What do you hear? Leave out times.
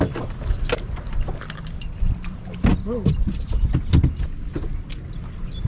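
Wind and choppy water against a bass boat, a steady low rumble, with sharp clicks and knocks as a small white bass and the tackle are handled and unhooked.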